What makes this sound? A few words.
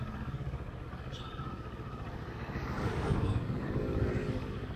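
motorcycle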